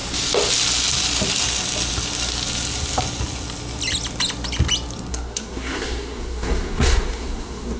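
Hot chicken and vegetable stir-fry sizzling in a frying pan and being tipped and scraped out onto a plate of noodles, with scattered clinks and scrapes. One loud knock about seven seconds in.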